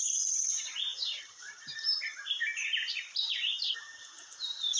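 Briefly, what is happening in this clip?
Birds chirping and singing without a break: many quick high calls and falling whistles overlapping.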